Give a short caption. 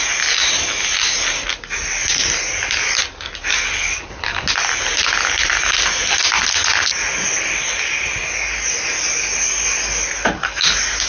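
Aerosol can of chalk-effect spray paint hissing steadily as it is sprayed.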